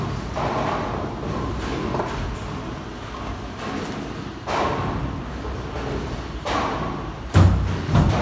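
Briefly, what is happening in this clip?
Bowling alley sounds: bowling balls thudding onto the lane and pins clattering, with voices in the background.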